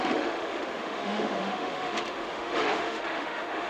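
Peugeot 205 GTi 1.9's four-cylinder engine running hard under a steady rush of road and wind noise, heard from inside the stripped rally car's cabin, with one brief louder rush about three seconds in.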